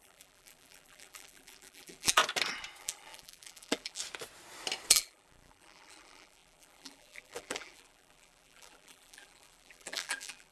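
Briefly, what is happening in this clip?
Pliers clicking and scraping against a steel brake-line retaining clip at the rear strut's bracket as the clip is worked out.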